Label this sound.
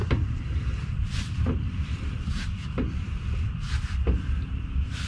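brake drum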